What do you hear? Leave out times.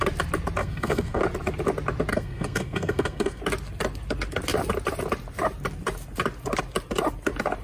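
Chickens pecking feed off dirt ground, a dense, irregular patter of quick beak taps.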